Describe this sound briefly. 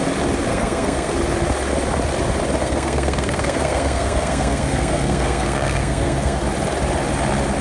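Eurocopter Écureuil light helicopter hovering and descending to land, its rotor thudding steadily over a continuous high turbine whine.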